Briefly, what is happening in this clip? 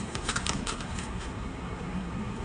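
Tarot cards being handled by hand.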